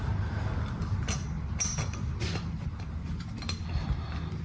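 Scattered light metallic clicks and taps from hands working rocker-arm parts out of a TTR 125's aluminium cylinder head, with one sharper click a little under two seconds in.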